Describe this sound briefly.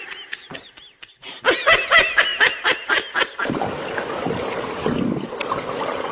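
Two quick runs of short, high-pitched vocal calls, each call rising and falling in pitch, like rapid laughter.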